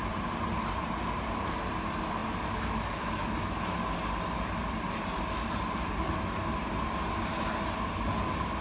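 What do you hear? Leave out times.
Cologne KVB Stadtbahn tram running between stops, heard from inside the car: a steady rumble of wheels on rail with a continuous high whine and a few faint clicks.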